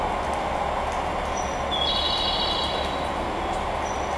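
JR West 419 series electric train drawing slowly into the platform with a steady rumble. A high-pitched tone, led by a brief higher note, sounds twice about two and a half seconds apart.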